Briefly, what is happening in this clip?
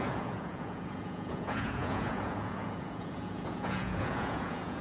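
Silo corrugated sheet roll forming machine running: a steady machine hum.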